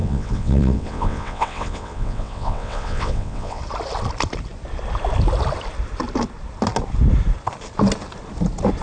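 Water sloshing and splashing, with a few sharp knocks in the last few seconds.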